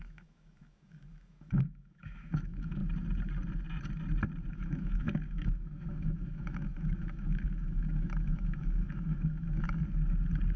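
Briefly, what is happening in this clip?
Mountain bike riding over gravel and dirt road: a steady rush of wind on the action-camera microphone and tyre rumble, with scattered knocks and rattles over bumps.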